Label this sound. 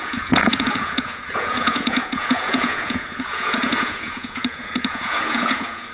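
wading footsteps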